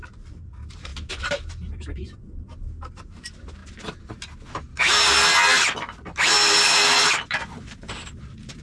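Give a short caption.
Cordless screw gun driving wood screws into 2x4 lumber.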